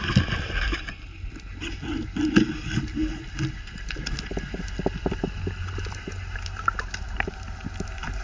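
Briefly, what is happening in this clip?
Underwater sound of a spearfishing dive heard through a camera housing.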